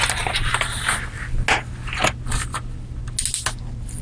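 A Dye i5 paintball goggle and its strap being handled and pulled on over the head: scattered clicks and rustles of plastic and strap, with a quick run of clicks about three and a half seconds in.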